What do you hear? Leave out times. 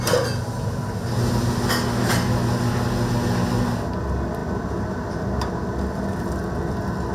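Kitchen sounds: scattered clinks of utensils and dishes over a steady low hum.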